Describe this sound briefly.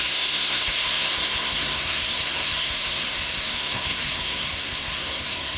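Orange juice hitting a hot pan of oil, garlic and broccoli.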